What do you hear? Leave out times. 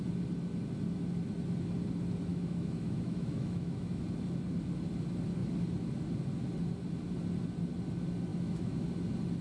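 Steady in-flight cabin drone of a Boeing 737-800 from a window seat beside the wing: its CFM56-7B turbofans and the rushing airflow, a low even hum with a faint high whine above it.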